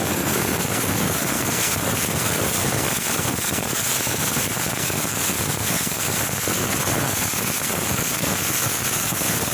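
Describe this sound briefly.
Aluminium pressure cooker whistling as its weight lifts and vents steam.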